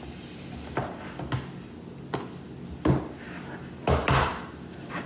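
A paperboard Apple Watch box being handled and knocked against a wooden tabletop while being opened: a series of light knocks and thuds, about six in all, the loudest two close together about three and a half seconds in.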